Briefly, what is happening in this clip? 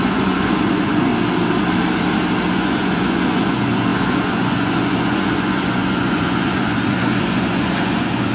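JCB 3DX backhoe loader's diesel engine running steadily under load as the backhoe arm digs wet earth.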